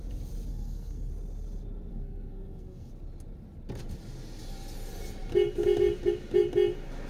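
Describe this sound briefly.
Low road and engine rumble heard from inside a moving car's cabin.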